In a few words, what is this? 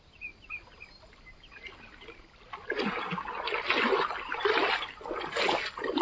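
water splashing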